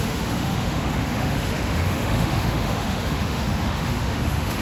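Steady city road traffic: cars passing on a wet road, an even hiss over a low rumble.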